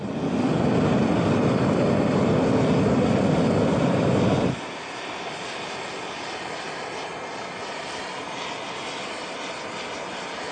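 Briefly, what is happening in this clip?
Gas torch flame burning steadily, melting silver in a graphite crucible.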